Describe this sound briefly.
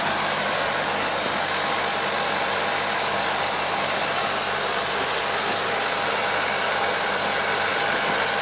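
Kubota tractor's diesel engine running steadily under load while it pulls and drives a Kobashi levee coater building a paddy levee, with a steady mechanical whine over the engine. The sound grows slowly louder as the tractor comes closer.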